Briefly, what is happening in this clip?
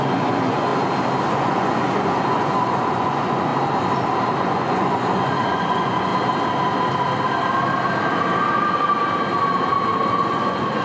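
LA Metro light rail train running.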